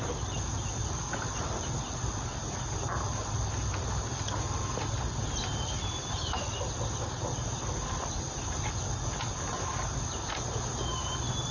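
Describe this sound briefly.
Steady high-pitched chorus of insects.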